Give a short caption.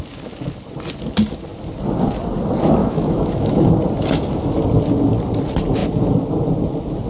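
Dry tree branches snapping with sharp cracks as they are broken off by hand.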